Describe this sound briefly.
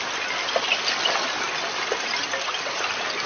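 Candle ice, lake ice broken into loose columnar crystals during the spring melt, washed against the shore by gentle waves. The pieces chime and tinkle as they strike each other, a constant scatter of small clinks over a steady wash of water.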